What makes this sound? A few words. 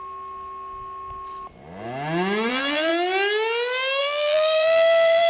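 fire siren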